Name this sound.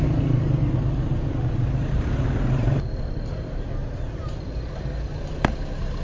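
motorcycle engine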